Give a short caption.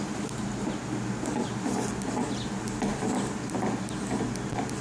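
English bulldog gnawing a deer antler.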